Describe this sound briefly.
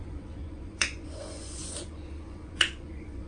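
Close-up eating sounds: chewing a mouthful of spicy noodles and boiled egg.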